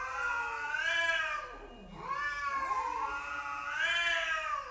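Domestic cats caterwauling in a face-off: long, wavering yowls that rise and fall, the threat calls of a cat standoff. One drawn-out call ends about two seconds in, and after a short break a second starts, then slides down low near the end.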